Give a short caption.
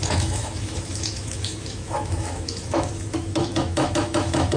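Oyster fritters deep-frying in hot oil, a steady soft sizzle.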